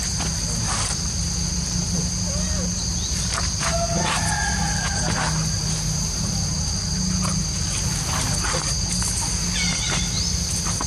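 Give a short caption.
Steady, high-pitched drone of insects calling in forest, with scattered small rustles and clicks.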